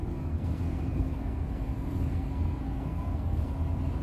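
Steady low rumble of a shuttle bus driving, engine and tyre noise heard from inside the cabin, with a faint steady whine over it.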